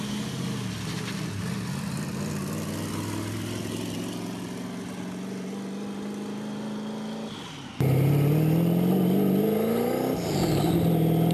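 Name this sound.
car engine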